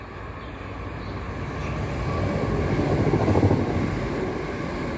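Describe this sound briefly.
A train passing close by.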